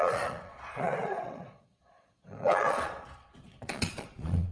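Greyhounds play-fighting, with three loud barks: one at the start, one about a second in, and one near the three-second mark. A few sharp knocks follow toward the end.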